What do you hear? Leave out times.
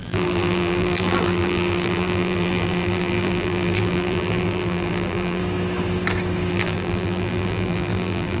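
Steel dishes clinking as they are set on a stainless steel tray, over a steady low hum.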